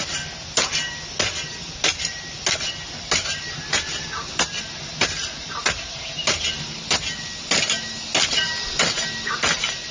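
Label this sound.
hoe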